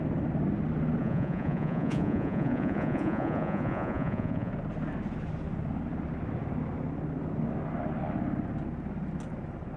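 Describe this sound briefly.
US Army UH-60M Black Hawk helicopter taxiing, its twin turboshaft engines running and its four-blade main rotor and tail rotor turning, in a steady loud rotor and turbine drone.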